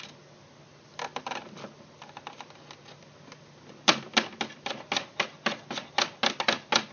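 Keyboard typing: a few light clicks about a second in, then a quick run of keystrokes from about four seconds in.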